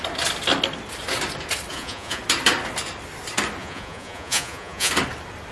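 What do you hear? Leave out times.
Half a dozen sharp knocks and clatters at uneven intervals as a door and a panel are handled and fitted in a door frame.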